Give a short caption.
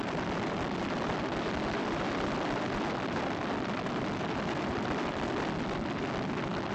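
Steady, loud wind rush over the microphone of a Honda ST1300 Pan European motorcycle cruising at highway speed, with the drone of its V4 engine underneath.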